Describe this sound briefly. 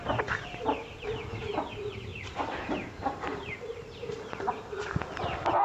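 Chickens clucking on and off throughout, a run of short calls with several louder calls spread through.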